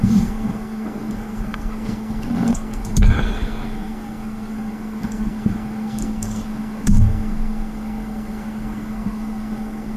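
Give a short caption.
Scattered clicks of a computer mouse and keyboard, with a few louder knocks, over a steady low hum.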